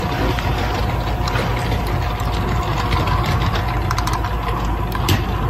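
Model freight train rolling past as it slows down: small irregular clicks of the wheels over the track joints over a steady low hum of the running train, with one sharper click about five seconds in.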